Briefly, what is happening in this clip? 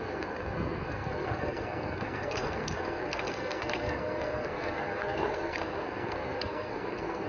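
Forestry harvester running steadily, its engine and hydraulics giving a constant machine noise with faint steady whines.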